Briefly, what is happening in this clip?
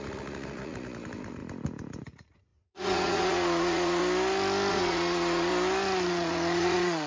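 Poulan Pro 18-inch two-stroke chainsaw cutting wood, its engine pitch rising and falling over and over as it revs and bogs under load.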